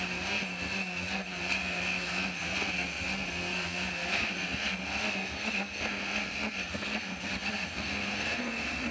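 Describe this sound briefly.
Turbocharged Subaru engine of a sand rail running under steady throttle at speed on sand.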